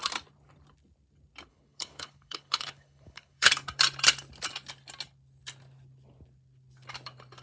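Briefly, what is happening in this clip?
Toys being handled: irregular clicks, knocks and light rattles as small toys are picked up and moved about.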